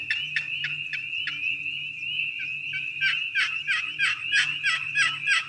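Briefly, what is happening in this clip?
Maple-over-Honduran-mahogany short box turkey call being played.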